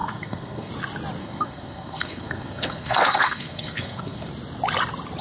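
Hooked catfish splashing at the water's surface as it is reeled in beside the boat, with one loud splash about halfway through and smaller splashes around it.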